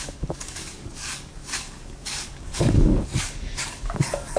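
Hand peeler scraping the skin off a McIntosh apple in short strokes, about two a second, with a louder dull thump about two and a half seconds in.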